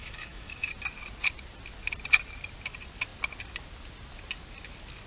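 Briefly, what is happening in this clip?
Scattered small clicks and ticks of a hand and loose pebbles knocking against rock in a shallow rock-pool gully, heard faintly with a light crackle, as the hand feels under a ledge.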